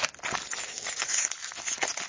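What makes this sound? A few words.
foil wrapper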